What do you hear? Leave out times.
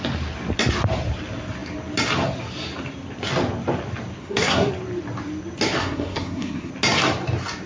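A flat metal spatula scraping and knocking against a metal kadhai as chili chicken is stirred and tossed with its sauce and vegetables, in repeated uneven strokes.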